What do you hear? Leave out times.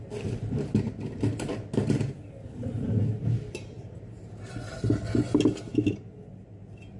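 Stainless steel mixing bowl and kitchen utensils clinking and knocking as they are handled and set down on a counter, in two clusters of sharp knocks.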